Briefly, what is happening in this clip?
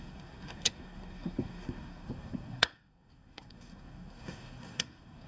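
Light metallic clicks, taps and scrapes as a perforated metal antenna plate is handled and seated into a Mac Mini's aluminium case.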